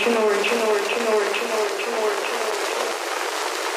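Outro of a phonk track: a chopped vocal sample on a loop, repeating about twice a second with each repeat falling in pitch. It fades out over the first two and a half seconds, leaving a faint hiss with a few soft clicks.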